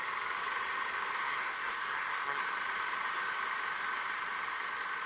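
Reel-to-reel film projector running with a steady mechanical whirr.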